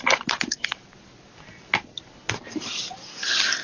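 A few sharp, faint clicks and taps from long fingernails handling and tapping a smartphone, several in quick succession at first, then two single taps, with a soft rustle near the end.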